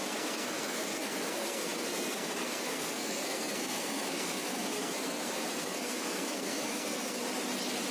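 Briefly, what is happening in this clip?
Steady rushing background noise, like running water, with faint indistinct voices of people nearby.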